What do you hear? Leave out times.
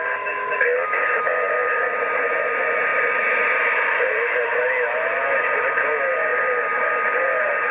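A voice coming in over a President HR2510 transceiver tuned to 27.085 MHz. It sounds thin and narrow, and the words can't be made out.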